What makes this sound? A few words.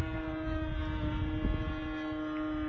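model airplane engine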